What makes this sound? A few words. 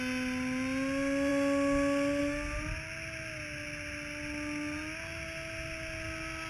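RC plane motor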